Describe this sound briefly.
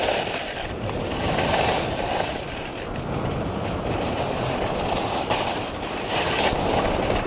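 Skis carving turns down groomed snow.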